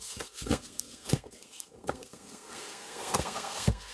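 Cardboard boxes being handled and set down: a series of hollow knocks and bumps, with a scraping, scuffing hiss building over the last second or so as a box slides against cardboard.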